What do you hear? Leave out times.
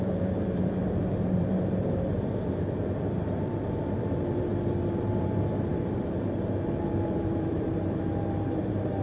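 Running noise of an Akita Shinkansen E3-series train heard inside the passenger cabin: a steady rumble of wheels on rail with a low motor hum whose pitch sinks slowly, as the train slows for a stop.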